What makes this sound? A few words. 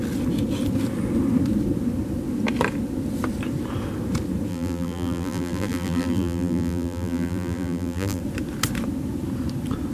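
fork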